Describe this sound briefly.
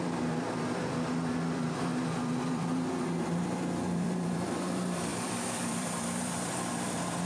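Diesel train engine running steadily at a station, with a low, even hum.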